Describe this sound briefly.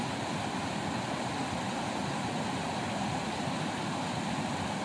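River water rushing steadily over rocks and small rapids.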